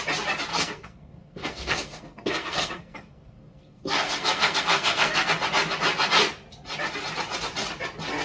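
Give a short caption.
A scrub brush scrubbing an Adidas Yeezy Boost 350 Zebra sneaker in quick back-and-forth strokes. The strokes come in spurts with several short pauses.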